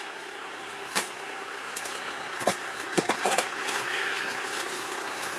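Steady engine drone from outside, swelling a little midway. A few sharp clicks and knocks come about a second in and again between two and a half and three and a half seconds. The sound cuts off suddenly at the end.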